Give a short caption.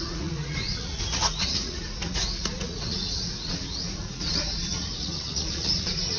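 Birds chirping in the trees.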